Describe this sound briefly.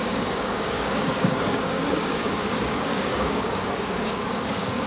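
Honey bees buzzing steadily around an opened wooden box hive that is being smoked, with a steady high-pitched hum over the buzz.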